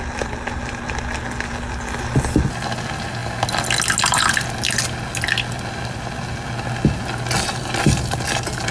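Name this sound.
simmering jam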